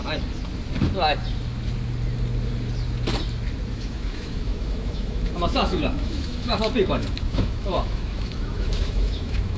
鎮安宮, 壯圍鄉新南村 - In the temple plaza
In the temple plaza, Traffic Sound, Driving a small truck selling produce and live everyday objects
Sony PCM D50+ Soundman OKM II
Zhuangwei Township, Yilan County, Taiwan, 26 July 2014